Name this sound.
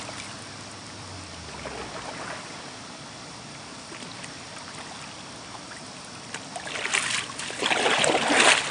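canoe paddle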